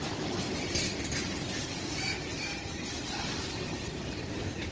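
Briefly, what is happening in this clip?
Freight train of covered goods wagons rolling past at close range: a steady rumble of steel wheels on the rails with clickety-clack, a couple of sharp metallic knocks and faint high wheel squeals.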